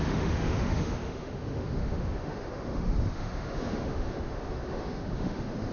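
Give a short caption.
Whitewater rapids rushing and churning around an open canoe as it runs them, with wind buffeting the microphone.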